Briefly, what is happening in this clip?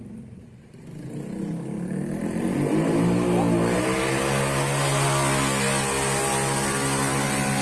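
An engine running close by.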